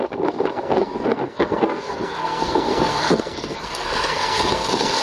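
Dirt bike engine running as the motorcycle rides closer, with wind buffeting the microphone.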